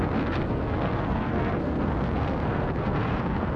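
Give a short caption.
KTM 690 Enduro's single-cylinder engine running steadily while the bike is ridden, with wind buffeting the microphone.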